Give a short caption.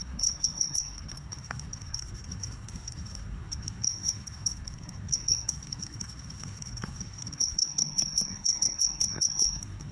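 Field crickets chirping: a high-pitched, steady series of sharp chirps made by stridulation, the wings rubbed together.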